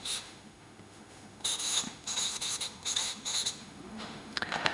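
Felt-tip marker squeaking across flipchart paper as a word is written: a couple of short strokes, a pause of about a second and a half, then a quick run of squeaky strokes.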